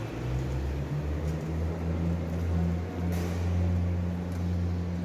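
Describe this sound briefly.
Metal airport luggage trolleys rolling across a tiled floor: a steady low rumble that builds as they get moving, with a couple of brief rattles.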